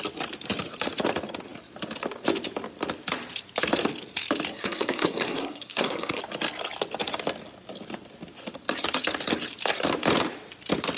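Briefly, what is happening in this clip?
Small plastic Playmobil hockey figures and pieces handled on a toy rink: irregular clicking and knocking.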